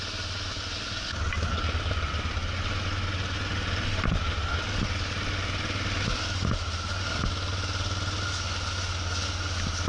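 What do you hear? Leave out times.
Motorcycle engine running steadily at low revs while the bike rides over a rough stony dirt track, with frequent irregular knocks and clatter from the bumps.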